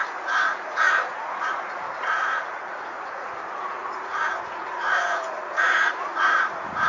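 Carrion crow cawing: a run of about five harsh caws, a pause of about two seconds, then another run of five.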